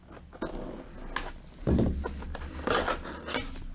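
Cardboard baseball box being opened by gloved hands: scraping and rustling, a dull thump about two seconds in, and a few sharp snaps of the cardboard near the end as a flap is pulled open.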